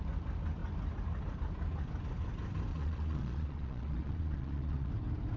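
An engine idling steadily, its low note growing a little stronger about halfway through.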